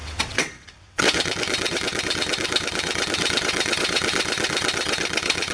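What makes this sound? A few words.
impact wrench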